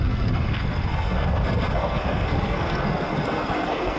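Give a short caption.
Wind buffeting the microphone over the steady rush of river water.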